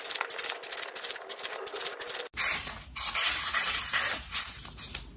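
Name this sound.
knife cutting cardboard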